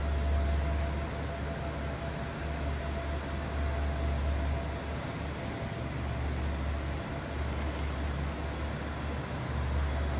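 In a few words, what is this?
train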